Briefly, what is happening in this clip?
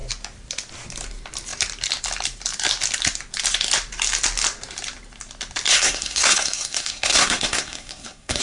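A hockey card pack's wrapper being torn open and crinkled by hand.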